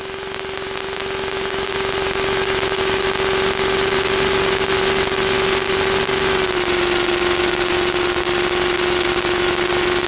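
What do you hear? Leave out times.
Hiss and crackling static on a light aircraft's radio/intercom audio feed.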